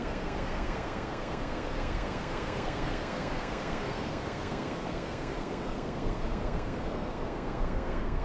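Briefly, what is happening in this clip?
Atlantic surf breaking continuously on a sandy beach: a steady wash of waves that swells and eases slowly.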